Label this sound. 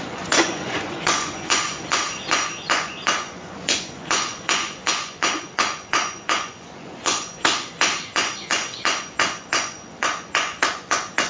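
hammer on anvil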